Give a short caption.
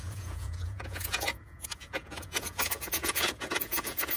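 Screws being turned out with a screwdriver and a plastic engine cover being worked loose on a Murray snowblower.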